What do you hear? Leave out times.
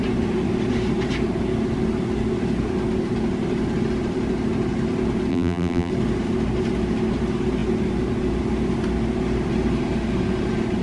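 Steady low hum of a running kitchen appliance.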